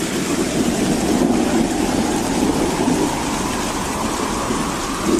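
Howling wind: a steady rushing noise with a faint whistling tone that sinks a little in pitch, then rises and grows louder near the end.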